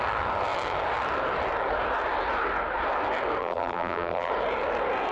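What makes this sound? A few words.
jet engine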